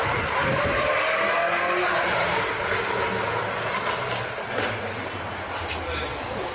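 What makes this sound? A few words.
vehicle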